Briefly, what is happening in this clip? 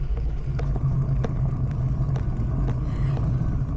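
Steady low rumble of wind and vibration on a moving action camera's microphone as it rides across a bumpy grass course, with the bike rattling over the ground.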